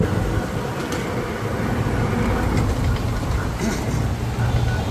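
Steady low rumble of motor vehicle engines, with a single sharp knock near the start.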